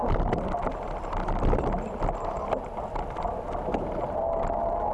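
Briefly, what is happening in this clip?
Bicycle rolling along a paved path: a steady whine that drifts slowly up and down in pitch, with frequent small knocks and rattles from bumps in the path.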